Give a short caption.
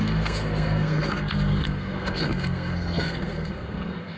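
Road traffic on the adjacent street: a car passing over a steady, low engine hum, which fades slowly, with a few sharp clicks.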